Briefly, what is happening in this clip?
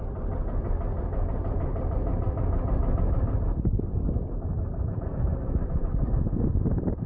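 A motorcycle running with road and wind noise as it is ridden along.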